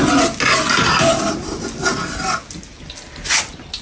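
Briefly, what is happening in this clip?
Steel slotted spoon scraping and clanking irregularly against a steel kadai and a steel plate as fried bhajias are lifted out of the oil and tipped into a bowl, with hot oil sizzling underneath.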